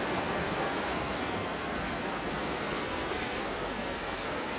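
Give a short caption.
Ocean surf breaking and washing up a sandy beach: a steady rush of waves that swells gently a few times.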